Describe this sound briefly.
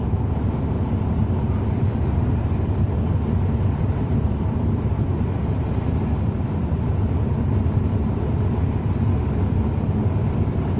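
Cummins ISL9 diesel engine of a NABI 40-SFW transit bus running steadily.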